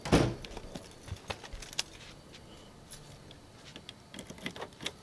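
Door and key handling noises: a knock about half a second in, then scattered light clicks and rattles.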